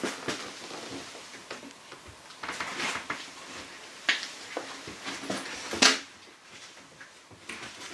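Scattered rubbing, scraping and knocks as a removed Talbot Express windscreen and its rubber seal are handled, with one louder knock about five and a half seconds in.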